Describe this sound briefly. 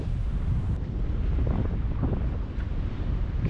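Gusty wind buffeting the microphone, with choppy water moving along the rocks beneath.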